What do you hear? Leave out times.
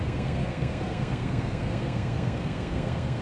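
Steady low background hum with an even rushing noise, broken by a few faint light clicks of small metal parts being handled.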